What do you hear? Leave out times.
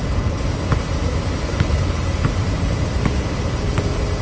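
Basketball being played on an outdoor court: scattered sharp knocks of the ball bouncing on the hard surface over a steady low rumble.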